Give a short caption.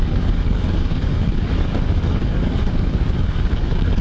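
Can-Am Spyder three-wheeled motorcycle cruising at a steady speed, its engine running evenly under a constant rush of wind and road noise.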